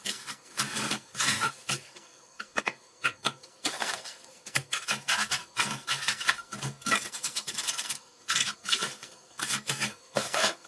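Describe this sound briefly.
Wet mortar being scraped and pressed into the joints of a freshly laid brick course, with irregular scraping and small knocks.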